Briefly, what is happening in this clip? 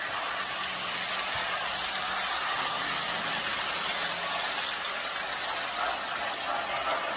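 Tinplate electric toy trains running on three-rail tubular track, making a steady mechanical running noise.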